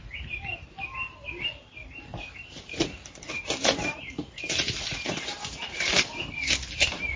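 A bird gives a faint, short, high chirp over and over, about three times a second. From about three seconds in, banana leaves rustle and crackle as they are pulled and handled.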